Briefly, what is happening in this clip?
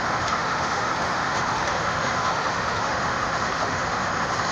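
Steady rain falling, with many small ticks of individual drops.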